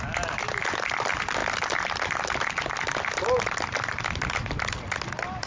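Audience applauding, with many hands clapping and a voice or two among them; the clapping stops suddenly just before the end.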